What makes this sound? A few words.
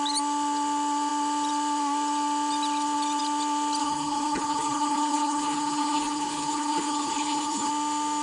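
motor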